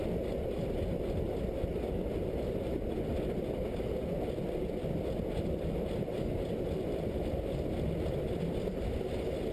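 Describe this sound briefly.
Slovenian Railways 33-class 2-10-0 steam locomotive running through a tunnel, heard from a camera fixed to its side: a steady, loud, dense running noise.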